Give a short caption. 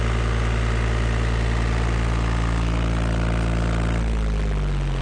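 Yanmar 4T90 diesel engine running steadily at a fast idle.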